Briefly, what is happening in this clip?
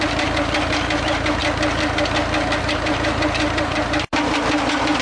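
Tractor's diesel engine running steadily, driving a belt-driven tubewell pump.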